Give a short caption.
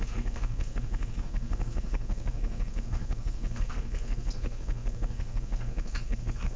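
A steady low buzzing hum, pulsing rapidly and evenly.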